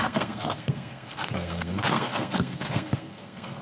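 Handling noise of a clip-on lapel microphone being moved and fastened on a jacket: scattered clicks and knocks with fabric rustling, and a brief faint murmur of voices near the middle.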